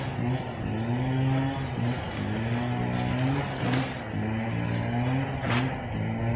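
A motor runs with a steady low drone whose pitch shifts slightly now and then. Three short, sharp clicks or crunches stand out: one at the start, one about four seconds in, and one near six seconds.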